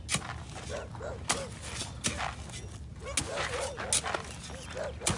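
Steel shovel blade chopping and scraping into dry, hard field soil, six or seven sharp strikes at uneven intervals about a second apart. The strokes are re-marking furrows for hand sowing.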